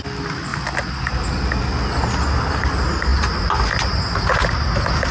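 Footsteps on a gravel path with irregular clicks and knocks, the sharpest about three and a half seconds in, over a steady high insect drone.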